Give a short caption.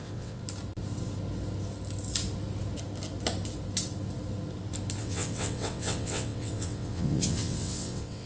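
Scattered small clicks and taps of a screwdriver and fingers working the screws and metal bottom cover of an Asus ZenBook UX430 laptop.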